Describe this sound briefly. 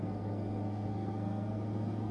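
Honda CB650R's 649 cc inline-four with stock exhaust, running under throttle while riding.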